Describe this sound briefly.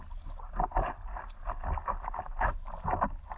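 Water splashing and sloshing against an inflatable stand-up paddleboard as it is paddled, in many quick irregular splashes throughout, over a steady low rumble.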